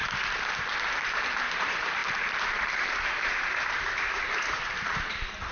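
An audience applauding, a steady wash of many hands clapping that begins to die away near the end.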